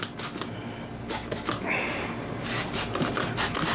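Hand trigger spray bottle squirting soapy water in a series of short, quick sprays onto an outboard lower unit under air pressure, a soap-bubble leak test.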